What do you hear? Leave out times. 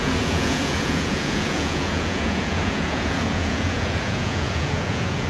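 Steady rushing drone of a heat-drying unit's blower running, with a constant low hum underneath.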